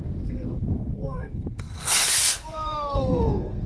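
Model rocket motor igniting and lifting the rocket off its launch pad: a short, loud hiss lasting about half a second, about two seconds in.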